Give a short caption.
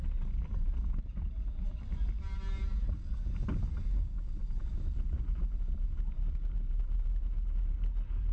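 Onboard sound of a small home-built electric power-racing kart driving on asphalt: a steady rumble of the wheels and chassis, with wind buffeting the microphone.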